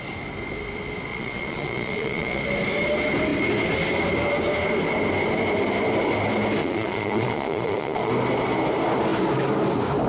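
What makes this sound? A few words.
electric train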